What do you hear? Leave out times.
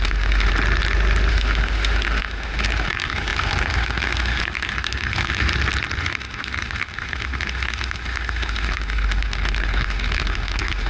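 Kart engine heard from an onboard camera on a wet track, its faint note rising several times as it accelerates, under a constant hiss and crackle of water spray and rain and a low wind rumble on the microphone.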